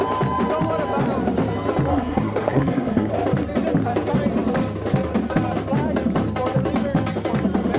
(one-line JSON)
{"title": "Montreal: Parc & Mont Royal (Parc Jeanne Mance) - Parc & Mont Royal (Parc Jeanne Mance)", "date": "2009-05-24 15:00:00", "description": "equipment used: Marantz\nQuebec independence march next to Parc Jeanne Mance, caught me by surprise when recording sounds at the park", "latitude": "45.53", "longitude": "-73.60", "altitude": "79", "timezone": "America/Montreal"}